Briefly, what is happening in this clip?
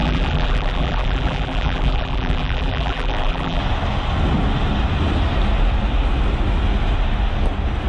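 Steady wind buffeting an action camera's microphone during a fast downhill run at about 45 to 60 km/h, mixed with the rolling noise of a speed trike's wheels on asphalt. A continuous, heavy rumble with no break.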